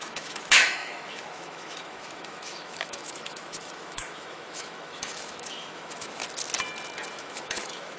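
An Indian ringneck parrot tugging and shaking a camera strap in its beak on a newspaper-covered cage floor: irregular clicks and taps, with one sharp, loud clack about half a second in.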